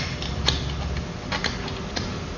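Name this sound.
scraping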